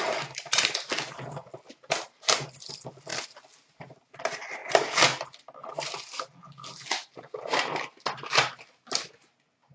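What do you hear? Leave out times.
Hobby box and foil card packs being opened and ripped by hand: irregular bursts of crinkling and tearing wrapper.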